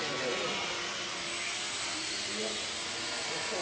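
Blade mQX micro quadcopter's four small brushed electric motors and propellers whirring steadily, with a thin high whine that comes in about a third of the way through.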